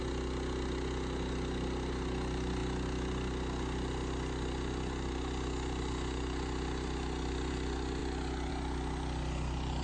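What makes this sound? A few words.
sawmill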